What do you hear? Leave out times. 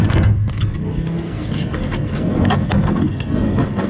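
Wooden rolling pin working pasta dough on a stainless steel counter.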